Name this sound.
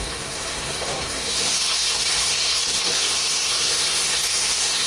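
frying food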